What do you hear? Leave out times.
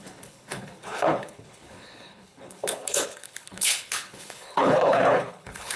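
Unboxing: a knife tip scraping and clicking as it slits the plastic shrink-wrap on a small cardboard box.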